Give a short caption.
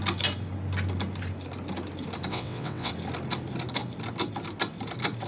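Hydraulic floor jack being pumped to lift a car.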